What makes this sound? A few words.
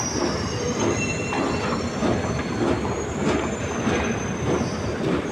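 metro train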